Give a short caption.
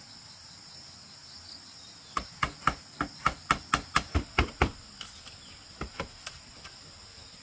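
Sharp knocks of a machete chopping into a bamboo pole: a quick run of about ten strikes, a few single blows.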